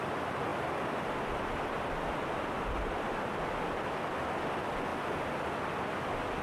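Small stream cascading over a low rocky ledge: a steady rush of falling, churning water.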